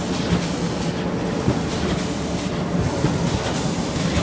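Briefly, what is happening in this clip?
Automatic paper cone making machine running.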